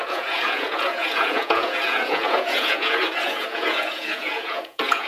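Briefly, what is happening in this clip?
A metal spoon stirring a thick, wet mixture of mashed carrot and semolina in a steel pot, with wet churning and scraping against the pot.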